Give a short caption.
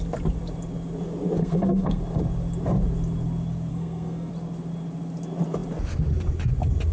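Coolant glugging in rapid even pulses as it pours from a plastic jug into a funnel on the Subaru Sambar's radiator filler, over the truck's engine idling with a steady low hum.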